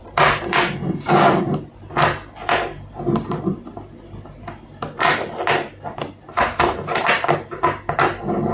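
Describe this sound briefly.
Small 5mm neodymium magnetic balls clicking and clacking as they are snapped together and shifted by hand, with irregular sharp clicks and short scraping rustles.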